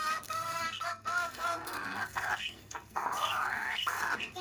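Several chickens clucking and squawking: a run of short pitched clucks, a harsher, noisier stretch of squawking in the middle, then clucking again near the end. The birds are hungry and crowding for food.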